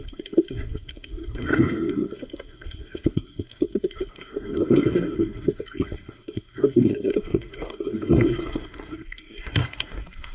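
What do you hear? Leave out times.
Seawater heard through a GoPro held underwater: muffled gurgling and swishing as the camera moves.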